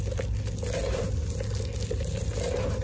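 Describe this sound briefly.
Crumbled green and white bar soap crunching and crackling as hands scoop, squeeze and drop handfuls of the dry pieces back onto the pile.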